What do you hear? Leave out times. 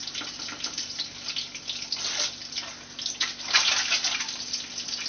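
Peeled boiled eggs frying in hot oil in an iron kadai: a steady sizzle with frequent sharp pops and crackles of spattering oil.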